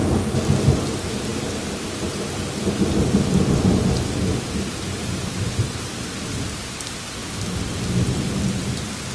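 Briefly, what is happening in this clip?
Thunder rumbling over steady rain.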